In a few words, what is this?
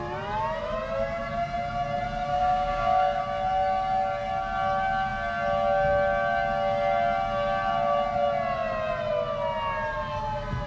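tornado siren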